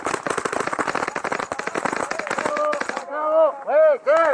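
Paintball marker firing a rapid string of shots for about three seconds, then stopping. A voice then shouts in short, repeated rising-and-falling calls.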